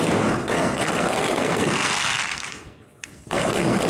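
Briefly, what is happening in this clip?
Aerial fireworks going off in three volleys of rapid bangs and crackle.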